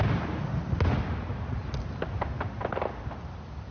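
Fireworks display: three loud shell bursts within the first second or so, then a quick run of smaller pops around two to three seconds in, dying away.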